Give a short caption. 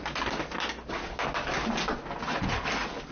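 Irregular rustling, crinkling and knocking of a delivery package being handled as items are dug out of it.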